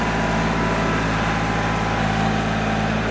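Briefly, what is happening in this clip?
John Deere 4310 compact tractor's three-cylinder diesel engine being started with the key.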